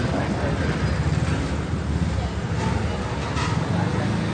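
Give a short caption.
Steady street traffic noise from passing road vehicles, with a low hum underneath.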